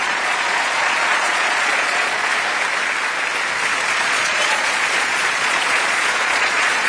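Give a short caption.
Large audience applauding steadily and continuously in a big hall.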